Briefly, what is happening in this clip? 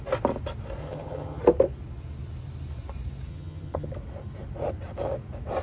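Cleaver blade knocking against a plastic cutting board in irregular single taps while scoring a stingray wing.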